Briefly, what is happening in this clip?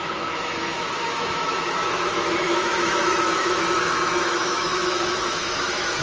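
Steady hiss of steam from Beyer-Garratt No. 143, a narrow-gauge articulated steam locomotive standing still.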